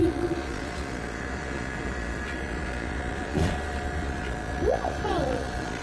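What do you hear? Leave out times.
Barber's electric hair clippers running with a steady buzz while trimming a young child's short hair.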